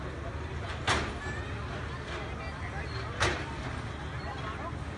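A Volvo excavator's diesel engine running steadily under the chatter of a large crowd, with two sharp bangs about two and a half seconds apart as demolition work goes on.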